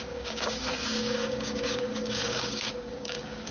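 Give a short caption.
Paper sticker sheets and a plastic sticker-book sleeve being handled on a wooden table, rustling with a few sharp crinkles, and a sticker being peeled off its sheet. A steady faint hum runs underneath.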